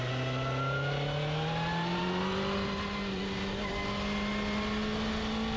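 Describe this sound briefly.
Suzuki GSX-R 1000's inline-four engine running under the rider's throttle on a winding road: its pitch climbs as it accelerates out of bends and falls back as it rolls off.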